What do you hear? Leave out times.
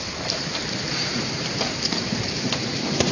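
Rain and small hail falling on a wet concrete driveway.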